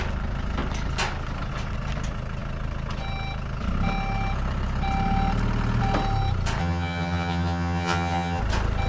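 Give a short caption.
Pickup truck engine running and revving up as the truck manoeuvres.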